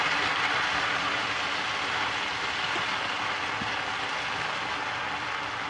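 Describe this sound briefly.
Hot oil sizzling loudly as a clump of fresh rice noodles is dropped into a frying pan: the moisture in the noodles makes the oil bubble up hard.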